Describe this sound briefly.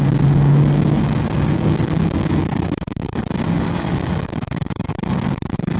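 City bus engine heard from on board, running steadily.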